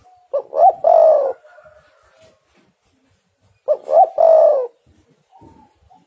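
Spotted dove cooing: two three-note calls about three seconds apart, each two short coos followed by a longer coo that falls in pitch.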